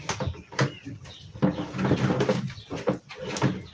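A kitchen knife scraping fresh coconut meat out of the shell, heard as a few short, sharp scrapes and knocks spread across the moment. Birds call faintly in the background.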